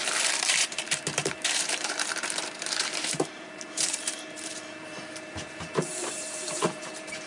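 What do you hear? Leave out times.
Paper crinkling and rustling in several bursts as it is folded over and handled, after a run of scattered light clicks and taps, over a steady faint hum.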